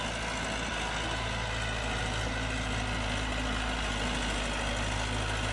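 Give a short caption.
Heavy earthmoving machine's diesel engine running steadily at a low, idle-like speed: a constant deep rumble with no revving.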